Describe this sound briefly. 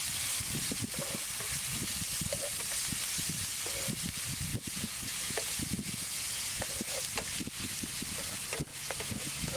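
Sliced beef and garlic sizzling in a nonstick frying pan, with a spatula stirring and scraping against the pan in quick, irregular strokes.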